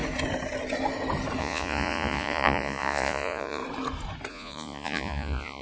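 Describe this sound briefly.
Wind rushing over the camera's microphone as a mountain bike is ridden along a dirt trail, with scattered clicks and rattles from the bike over rough ground.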